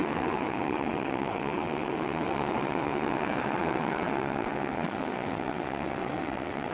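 River water pouring steadily over a concrete weir: a continuous, even rushing noise.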